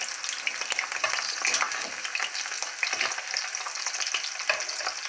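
Slices of lamb liver frying in hot oil in a cast-iron skillet: a steady, dense sizzle and crackle of spattering fat. A metal spatula moves the pieces near the start.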